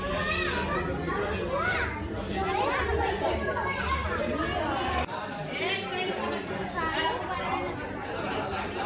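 Crowd of party guests talking over one another, with children's high voices calling and shouting through the chatter, in a large hall.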